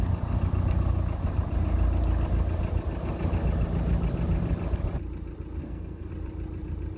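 Audi A5's engine running, heard from low behind its twin exhaust tailpipes. About two-thirds of the way through the sound turns duller.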